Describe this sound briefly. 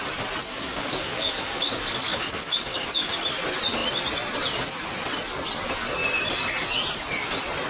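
Steady hiss of falling rain, with small birds chirping in three spells.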